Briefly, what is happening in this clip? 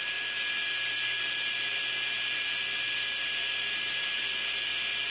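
Table saw motor running with a steady whine while a 2x3 stud is ripped along the fence.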